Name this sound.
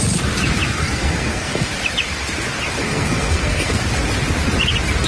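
cat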